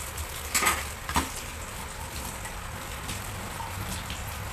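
Kitchen tap running onto dishes in the sink while a plastic food container is rinsed under it, with a couple of light knocks of dishware about a second in.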